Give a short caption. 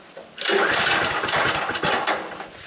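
The Woodland Mills HM126 sawmill's gasoline engine being cranked for its very first start: a few short attempts that sputter and die.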